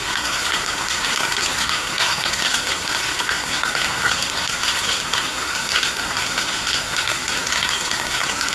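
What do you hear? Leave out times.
Underwater crackle on the seabed: a steady, dense patter of tiny clicks and pops, with a few sharper clicks standing out.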